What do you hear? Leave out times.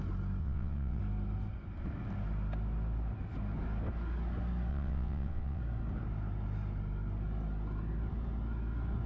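Gas golf cart engine running steadily as the cart drives through snow.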